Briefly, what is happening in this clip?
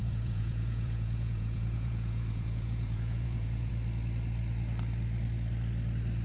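An engine running at a constant speed: a steady low hum whose pitch never changes.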